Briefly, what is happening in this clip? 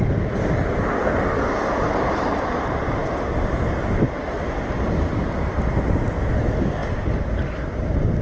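Steady wind rush buffeting the microphone of a handlebar-mounted camera while a bicycle rides along a city road, with road and traffic noise beneath.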